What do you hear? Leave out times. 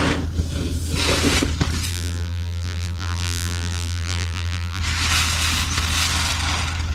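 Sponges soaked with Murphy's Oil Soap and Comet cleanser powder being squeezed and worked by gloved hands: a continuous wet, gritty crackling and fizzing.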